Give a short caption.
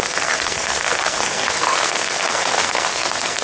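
Steady rain falling, a dense patter of many small drops.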